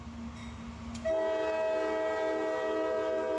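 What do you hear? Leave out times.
CSX freight diesel locomotive's multi-tone air horn sounding two long blasts.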